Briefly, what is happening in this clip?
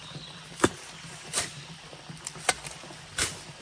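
Shovel digging into a pile of sand and tipping loads into a metal wheelbarrow.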